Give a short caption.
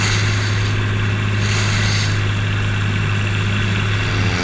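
Boat engine running steadily with a constant low hum.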